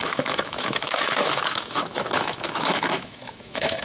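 Packaging crinkling and rustling in quick irregular bursts as the contents of a toy kit box are handled and unpacked.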